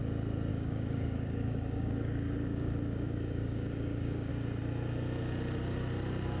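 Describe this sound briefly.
Can-Am Outlander ATV engine running steadily while riding along a gravel road.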